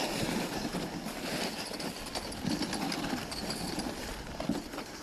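Dog sled moving over snow behind a running team of sled dogs: continuous scraping and rattling from the sled's runners and frame, with the dogs' running steps, and one sharp knock about four and a half seconds in.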